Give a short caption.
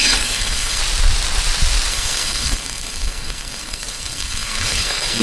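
Fried rice sizzling on a hot steel flat-top griddle.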